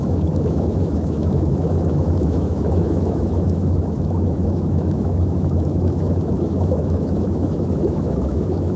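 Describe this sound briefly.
Steady underwater ambient noise, a low rumble and hiss with a faint low hum, with no bubbles or other distinct events.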